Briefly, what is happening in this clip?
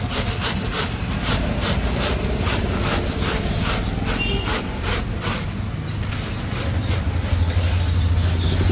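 Cabbage being grated on a flat stainless-steel hand grater into a steel bowl.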